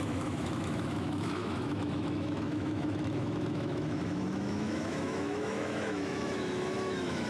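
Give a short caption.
Big-tire lifted mud trucks' engines revving hard as they push through deep mud and water.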